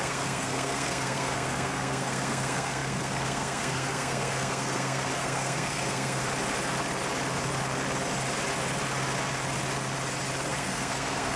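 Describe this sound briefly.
Airbus H125 helicopter running on the ground, its Arriel turboshaft and three-blade main rotor turning.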